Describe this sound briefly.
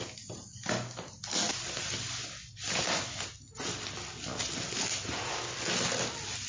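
Bubble wrap and plastic packaging crinkling and rustling as glass jars and a food container are unwrapped by hand, in irregular bursts with a brief pause, plus an occasional knock.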